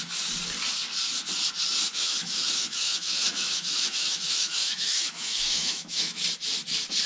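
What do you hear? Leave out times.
Hand sanding of a finished wooden furniture surface with the grain.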